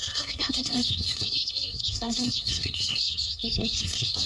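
A brood of baby chicks peeping continuously: a dense chorus of short, high peeps, with a few brief lower calls now and then.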